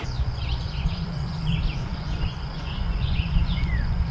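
Small birds chirping, many short notes falling in pitch, over a low rumble of wind on the microphone that gusts stronger near the end.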